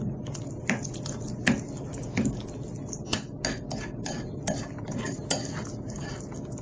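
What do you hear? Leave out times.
Hands squeezing and turning chicken pieces in a wet flour-and-egg batter in a bowl: irregular wet squelching with small clicks and taps against the bowl.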